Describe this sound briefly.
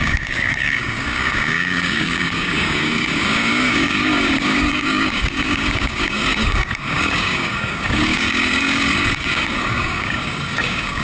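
Motocross bike engine heard on board while racing round a dirt track, its note rising and falling as the throttle is opened and shut through the corners and straights. Now and then a sharp thump cuts through.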